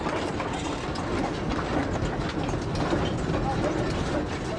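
Steam locomotive running, heard from inside its cab: a loud, steady din of rattling machinery and wheels running over the rails.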